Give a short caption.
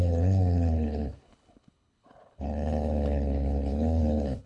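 A dog growling during tug-of-war with a rope toy, in three long, low, wavering growls with short breaks between them.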